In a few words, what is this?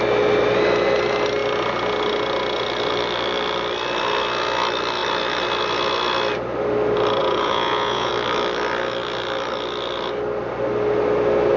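bench grinder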